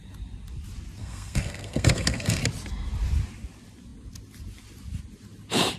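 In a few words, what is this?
mushroom trimming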